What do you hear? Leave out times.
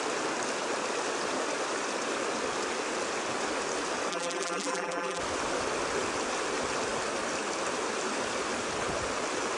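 Shallow stream rushing and splashing over rocks in small rapids, a steady, even rush of water.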